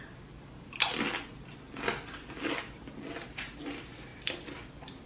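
A tortilla chip bitten with a sharp crunch about a second in, then chewed with several softer crunches.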